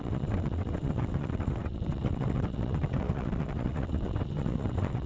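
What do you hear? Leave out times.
Steady, loud wind noise from airflow buffeting the microphone in flight under a paraglider.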